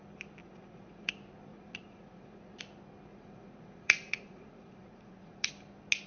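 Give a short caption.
Plastic rocker of a wall light switch clicking back and forth by hand. It starts with a few soft clicks.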